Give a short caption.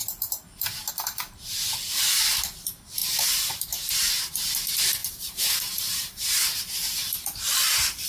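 Razer Basilisk X Hyperspeed wireless gaming mouse clicking, singly and in quick runs of clicks.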